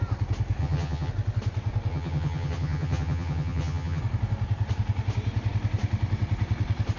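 Suzuki Raider R150 Fi's DOHC single-cylinder four-stroke engine idling through its stock exhaust, a steady rapid low pulsing that grows louder for a moment near the end. The engine is freshly rebuilt with a new KSR bore kit and cylinder head.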